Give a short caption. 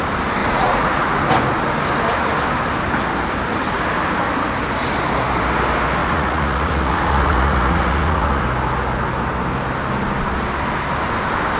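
City road traffic.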